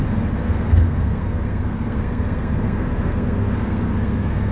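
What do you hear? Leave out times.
Diesel engines of heavy dump trucks running, heard from a distance as a steady low rumble.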